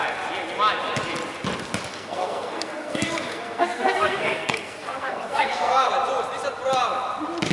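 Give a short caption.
Players shouting to one another during a small-sided football game on artificial turf, with several sharp thuds of the ball being kicked.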